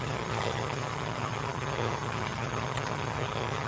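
Steady low mechanical hum from a crane hoisting a bungee jump cage, mixed with wind on the microphone.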